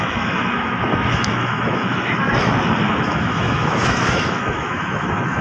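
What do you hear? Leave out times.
Steady mechanical drone of a large ship's engines and machinery running alongside the pier, as a Coast Guard cutter readies to depart.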